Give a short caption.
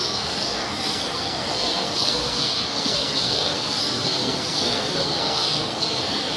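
Outdoor zoo ambience.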